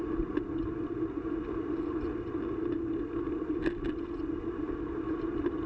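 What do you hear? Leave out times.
Bicycle riding along a paved path, heard through a bike-mounted camera: a steady hum of rolling tyres and frame, broken by a few sharp knocks from bumps.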